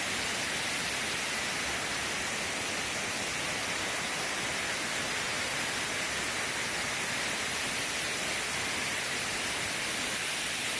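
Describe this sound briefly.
Waterfall: a steady, dense rush of water pouring over rocks, unbroken and even in loudness.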